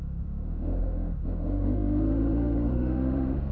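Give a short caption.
Dirt bike engine revving up and down as it is ridden around a motocross track, the pitch climbing through each gear and dropping off when the throttle is rolled off, over a steady low wind rumble.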